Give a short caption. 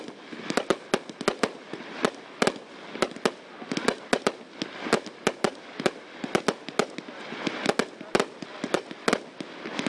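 Pyro Demon 'Chaos' 1,000-gram consumer finale cake (48 shots) firing.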